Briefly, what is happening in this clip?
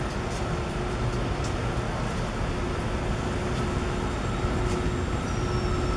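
Power Pusher E-750 electric wheelbarrow under power on a concrete floor, loaded with broken concrete: a steady hum and rolling rumble, with a few light clicks and knocks.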